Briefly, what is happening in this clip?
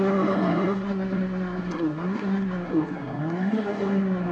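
Engine of a Peugeot 206 rally car heard from inside the cabin at stage speed. It is held at steady high revs for long stretches.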